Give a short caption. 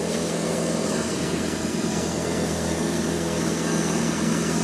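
Hitachi Seiki TS15 CNC turning lathe running an automatic machining cycle.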